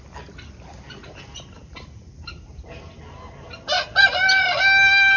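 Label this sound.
rooster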